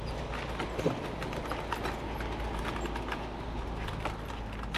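Fishing cart being pushed along an asphalt path: the wheels rumble steadily over the pavement while the rods and gear on it rattle and click irregularly, with one louder knock about a second in.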